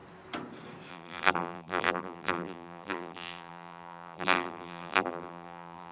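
Metal flat-bar bracket holding a water heater element being handled and shifted on a metal barrel's rim: a string of scrapes and knocks.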